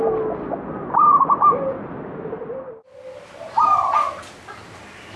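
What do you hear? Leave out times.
Zebra dove (perkutut) cooing.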